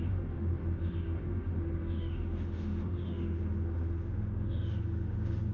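Steady low hum of a boat motor, with short high chirps that fall in pitch and repeat about once a second.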